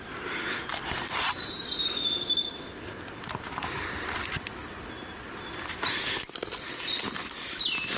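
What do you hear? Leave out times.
Footsteps rustling and snapping through dry leaf litter and twigs on a forest floor, coming in short runs, while small birds give a few high chirping calls.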